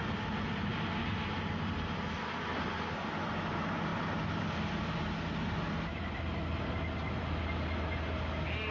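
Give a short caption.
Stryker armored vehicle driving, its diesel engine and drivetrain running with a loud, continuous drone, heard from on board.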